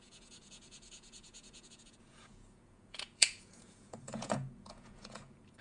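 Faber-Castell Pitt artist pen marker tip scrubbing quickly over sketchbook paper as a swatch is coloured in, stopping about one and a half seconds in. Two sharp plastic clicks follow about three seconds in as the marker is handled, then faint handling noise.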